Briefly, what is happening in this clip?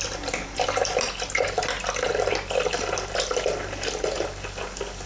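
Malt beer poured from a bottle into a Thermomix TM6 mixing bowl.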